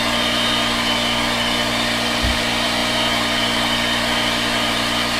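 Handheld electric mixer running steadily as it beats casting investment slurry in a bowl, then switched off with a click near the end.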